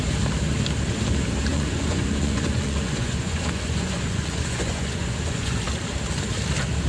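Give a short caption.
Steady rushing of muddy water through a partly clogged culvert, with faint taps and scrapes of a stick probing the blocked opening.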